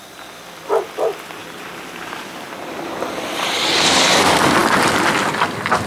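A car drives up and pulls to a stop: its tyre and engine noise swell to a peak and then fade as it brakes, with a few sharp clicks near the end.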